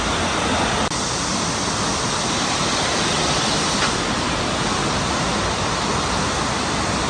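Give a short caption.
Seoul Metro Line 1 rheostatic-control electric train running over a bridge.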